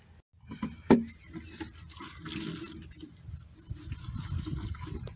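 Dirty bilge water sloshing and dripping as it is scooped by hand out of a narrowboat's bilge-pump sump bucket into a plastic bucket, with a sharp knock about a second in.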